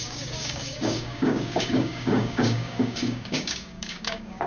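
Rhythmic hand rubbing strokes on the wood of a snooker cue, about three a second, starting about a second in after a brief hiss.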